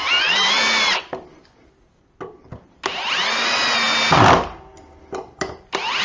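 Ridgid Octane cordless drill driving 3-inch deck screws into timber: three short runs of the motor, each whine rising in pitch as the trigger is squeezed and then holding steady until it stops. The second run ends in a loud knock, and there are small clicks between the runs.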